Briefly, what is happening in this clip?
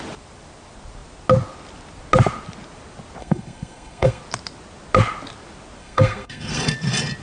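A knife being batoned into wood with a wooden baton: about six sharp knocks with a short metallic ring.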